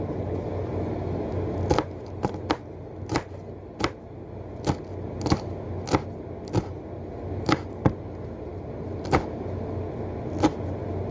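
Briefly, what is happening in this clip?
Kitchen knife chopping green vegetables on a wooden cutting board.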